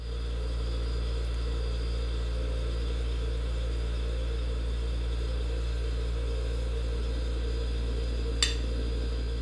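A steady low hum, with a single sharp clink about nine seconds in as a metal fork cutting into a slice of cheesecake touches the plate.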